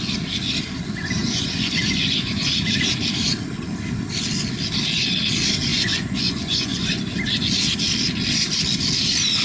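A sand martin colony at its nest burrows: faint, dry, scratchy twittering from many birds, in short irregular bursts, louder just before the end.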